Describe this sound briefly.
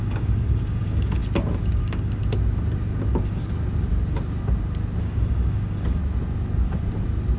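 Scattered clicks and small metallic clinks of a hand tool screwing in an expanding fastener that spreads open behind a panel, over a steady low rumble.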